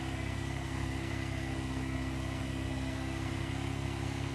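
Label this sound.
car engine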